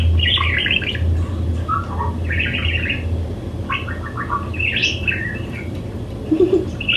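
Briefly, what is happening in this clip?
Pet budgerigar chirping in short, irregular calls.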